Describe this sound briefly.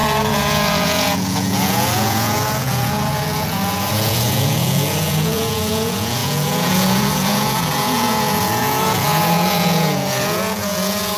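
Engines of several figure-8 race cars, battered old sedans, revving up and backing off as they race, their pitches rising and falling over one another without a break.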